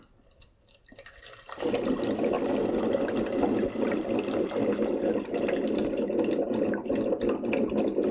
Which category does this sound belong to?
Soundscapes > Other